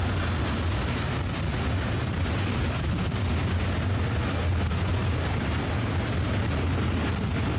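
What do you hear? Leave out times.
Freight train passing through a station: a steady, loud rumble of wagons running over the rails.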